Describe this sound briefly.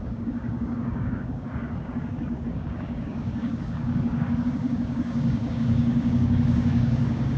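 A 2006 Nissan Armada's 5.6-litre V8 engine running under load as the SUV climbs a dirt slope off-road, growing louder as it comes closer.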